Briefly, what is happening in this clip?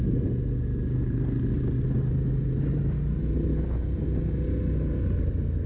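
Yamaha Ténéré 700's parallel-twin engine running through a Yoshimura slip-on exhaust as the bike rides a rough gravel trail, at steady moderate revs.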